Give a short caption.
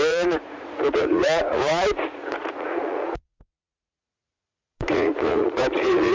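A man's voice heard over a two-way radio in three short transmissions, each starting and cutting off abruptly, with dead silence between them.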